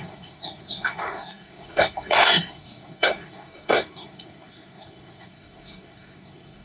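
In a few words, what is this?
short sounds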